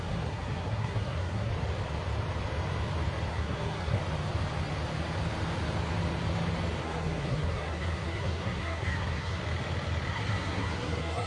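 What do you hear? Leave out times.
Heavy tow trucks running as they pass in procession, a steady low engine sound.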